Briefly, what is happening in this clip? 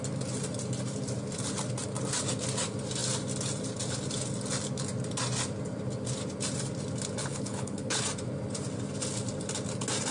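Crumpled aluminium foil crinkling and crackling as it is handled, in short irregular crackles, over a steady low hum.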